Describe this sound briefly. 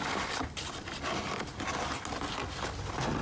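Rustling and crinkling of a paper gift bag and its ribbon as the bow is untied, with scattered small clicks and taps of handling.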